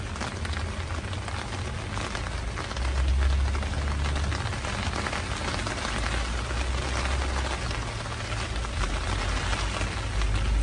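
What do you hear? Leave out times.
Steady rain pattering on a small container garden, an even hiss with an uneven low rumble underneath.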